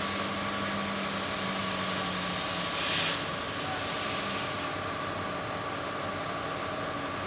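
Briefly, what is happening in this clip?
Laser cutting machine running as it cuts plywood: a steady mechanical hum and hiss with a constant whine.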